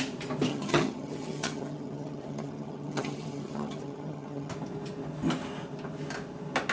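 Scattered plastic clicks and knocks as the ice maker's wiring connector and plastic parts are worked loose by hand inside a Maytag side-by-side refrigerator's freezer compartment, over a steady low hum.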